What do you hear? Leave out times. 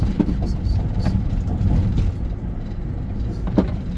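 Steady low rumble of a car's engine and tyres on the road, heard from inside the cabin while driving, with a few light knocks.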